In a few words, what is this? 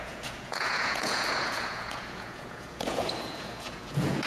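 jai alai ball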